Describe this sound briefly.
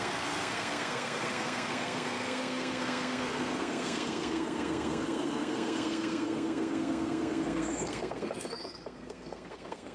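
Sumitomo tracked excavator travelling, its diesel engine running with the clatter and squeal of its steel tracks.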